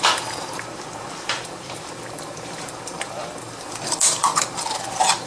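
A few sharp clinks and taps of a metal spoon against cookware, two near the start, one a little later, and the loudest cluster of three or four just past three and a half seconds in.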